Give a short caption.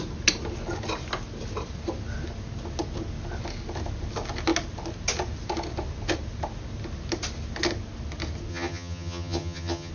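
Small irregular metallic clicks and taps as a screwdriver tightens a wire under a three-way switch's terminal screw, the switch and wire knocking against the metal electrical box.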